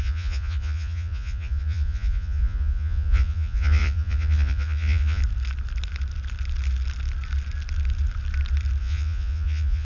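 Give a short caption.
Plow truck with a back blade, running and moving.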